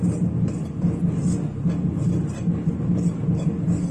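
Steel slotted ladle scraping and stirring dry gram flour against the bottom of a steel kadhai while the besan is being roasted, a series of irregular rasping scrapes. Under it runs a steady low rumble.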